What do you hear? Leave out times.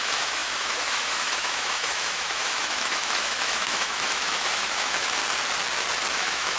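Steady hiss of rain on the tent's fabric, heard from inside.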